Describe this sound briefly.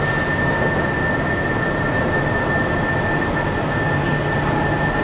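Fuzhou Metro Line 4 train's running sound: a steady high whine over a low hum.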